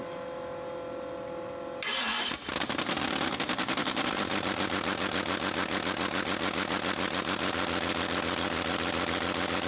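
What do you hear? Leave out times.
Roberts six-cylinder two-stroke aero engine starting on a test stand.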